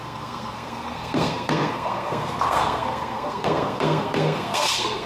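A mallet knocking on a motorcycle handlebar and riser clamp, about six sharp blows: two about one and a half seconds in, then four more in quick succession a couple of seconds later.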